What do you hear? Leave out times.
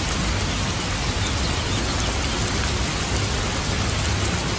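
Steady rain falling on puddled water and hard ground, an even hiss of countless drops.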